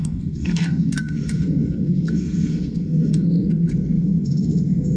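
Scattered light metallic clicks and taps of hands fitting a clutch disc and pressure plate onto a VW 1300 Beetle engine's flywheel, over a steady low background hum.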